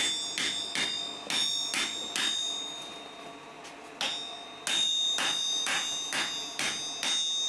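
Hand hammer striking red-hot steel on an anvil, about two blows a second, the anvil ringing between blows. The blows pause for about a second and a half midway, then resume.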